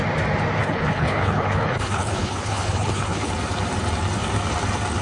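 Steady low hum of a kitchen fan running. About one and a half seconds in it changes to the same hum under a pot of tomato, onion and cashew mixture simmering on the stove.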